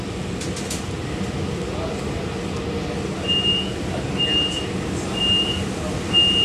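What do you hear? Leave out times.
Steady rumble and hum inside a standing Long Island Rail Road C3 bi-level passenger car.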